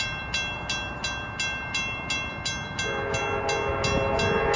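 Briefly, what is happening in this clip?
A diesel passenger locomotive's air horn blowing the grade-crossing signal, long, long, short, long, as the train approaches.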